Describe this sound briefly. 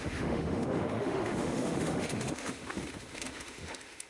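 Mountain bike rolling fast down a rough dirt trail: a constant rattle of tyres over rocks and roots and the bike shaking.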